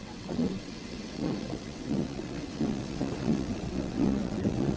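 Steam locomotive sound on an old film soundtrack: a low, uneven rumble under a steady hiss, with no clear exhaust beat.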